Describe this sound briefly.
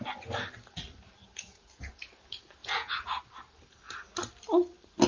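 Fork tapping and scraping on a plate.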